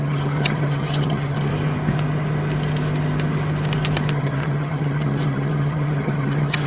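A few light clicks and rustles of a leather watch strap and its metal buckle being handled, over a steady low hum.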